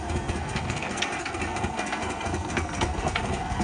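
Diesel engine of a 1962 Plymouth switcher locomotive running steadily just after its first start, with repeated sharp ticks over the engine note.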